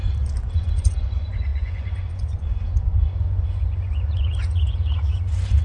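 Small birds chirping faintly in short runs over a steady low rumble, with a brief rustling hiss near the end as the dog rolls over in the grass clippings.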